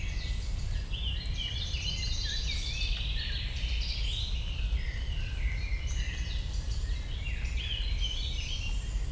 Sielsian Park, Chorzów, Siemianowice - park ambience /w light rain
Śląski Park Kultury, Silesian Park, ambience within park, deep drone from rush hour traffic far away, a few cyclists passing by
(Sony PCM D50, DPA4060)
Chorzów, Poland